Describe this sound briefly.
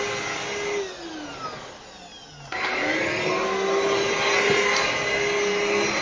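Moolan cordless stick vacuum cleaner running with a steady whine and rushing air. There are a few knocks as the floor head moves over the rug.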